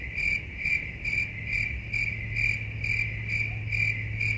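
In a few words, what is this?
cricket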